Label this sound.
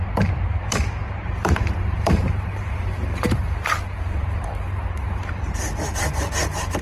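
saw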